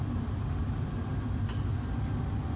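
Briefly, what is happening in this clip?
Steady low rumble of a commercial wok range's burners and extraction hood, with several short metallic clanks of a cooking utensil against a steel wok.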